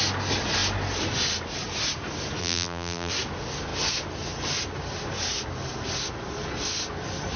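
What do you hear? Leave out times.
A cold C56 steam locomotive, pushed by a diesel shunter, chuffing air out of its cylinders in a steady rhythm of hissing puffs as its wheels turn. The puffs quicken.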